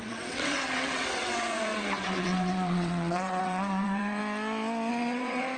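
Historic rally car's engine at full rally pace: the revs drop as it comes off the throttle into a bend, then climb steadily as it accelerates away under power. There is a short sharp crack near the end.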